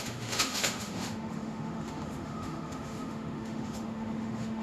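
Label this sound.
dog claws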